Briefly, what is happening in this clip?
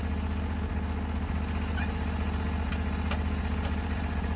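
Engine on the cutting head of a Norwood HD38 portable bandsaw mill running at a steady idle.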